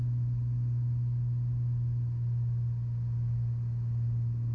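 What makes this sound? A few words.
aircraft engine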